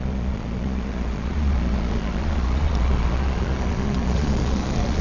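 Road traffic noise with a steady low engine hum, growing a little louder about two seconds in.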